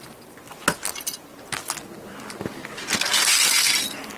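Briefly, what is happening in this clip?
Lowa hiking boots stomping toy model cars to pieces on concrete: repeated sharp cracks and snaps as the cars break.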